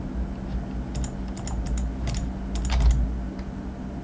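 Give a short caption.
Computer keyboard keys clicking in short, irregular clusters, with a low steady hum underneath.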